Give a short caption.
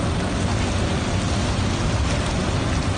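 Steady traffic noise on a slushy street: car engines running with a constant low hum and an even hiss.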